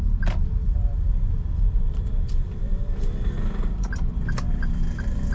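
Inside a 2023 Daihatsu Xenia's cabin while driving slowly: a steady low rumble of engine and road noise, with small even ticks about three a second, the sound of the turn-signal relay, and a few sharp knocks.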